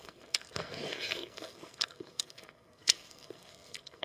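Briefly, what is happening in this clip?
A person sucking marrow out of a section of spicy braised sheep bone.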